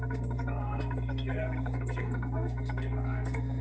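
Steady low hum with a fast, faint ticking over it from the running chemical bath rig, as a circuit board's gold plating is stripped in the bubbling solution; faint indistinct voice-like sounds drift in during the first two seconds.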